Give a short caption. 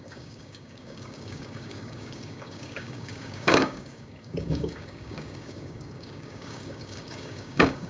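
Kitchen tap running steadily into a sink while beetroots are washed under it.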